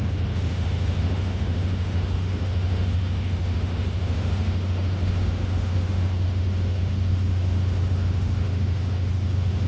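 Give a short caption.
Floatplane's piston engine running steadily with a low drone, heard from inside the cabin.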